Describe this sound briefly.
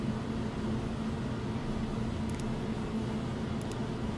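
Steady mechanical hum with a low droning tone.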